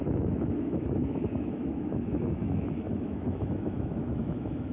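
Jet airliner engine noise from the runway, a broad low rumble that is loudest at the start and fades slowly, with wind buffeting the microphone.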